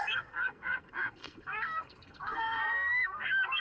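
The tail of a rooster's crow, then a run of short honking bird calls, with one longer, slightly rising call in the middle and a quick string of calls near the end.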